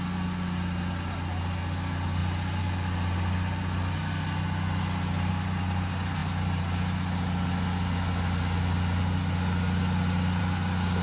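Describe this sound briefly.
Diesel engine of a Caterpillar 140H motor grader running steadily under load.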